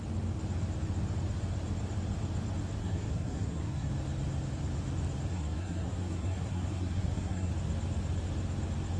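Diesel train engine running steadily at a standstill, a constant low drone. A second low note joins about three and a half seconds in.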